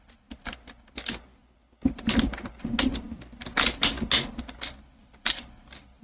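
Clicking and tapping on a computer keyboard and mouse. A few scattered clicks come first, then a quick run of keystrokes from about two seconds in that lasts some three seconds, and one last click near the end.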